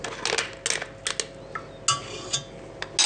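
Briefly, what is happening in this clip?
Food packaging being handled and torn open: scattered light crinkles and clicks.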